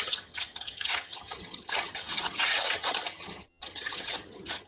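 Foil wrapper of a Pokémon card booster pack crinkling in a string of short, irregular bursts as the pack is torn open.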